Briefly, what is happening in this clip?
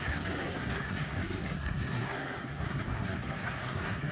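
Water splashing and sloshing in shallow water, over a steady low rumble of wind on the microphone.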